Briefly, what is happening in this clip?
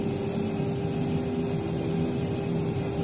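CNC router spindle running with a steady, even whine while its bit cuts through a sheet, along with a constant cutting hiss.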